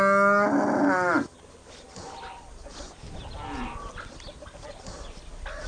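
A young Holstein cow mooing: one long, even call that ends about one and a half seconds in with a downward slide in pitch.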